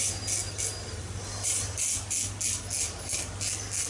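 Mühle R41 double-edge safety razor scraping through lathered stubble in short rasping strokes, about four a second, with a brief pause about a second in.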